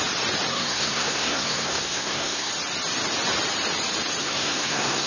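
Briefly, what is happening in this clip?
Plasma cutter cutting steel: a loud, steady hiss of the air arc.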